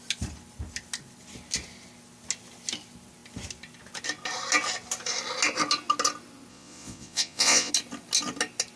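Light clicks and small rattles of a hand tool and parts being worked against a two-stroke chainsaw powerhead, scattered at first, then quick bursts of clicking about halfway through and again near the end.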